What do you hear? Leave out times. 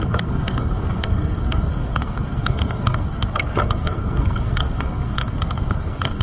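Wind rushing over a bicycle-mounted action camera and tyre rumble as a road bike rolls along a paved road, with light ticks scattered throughout.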